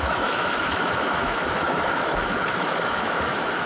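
Fast river current rushing steadily, with water splashing around swimmers close by.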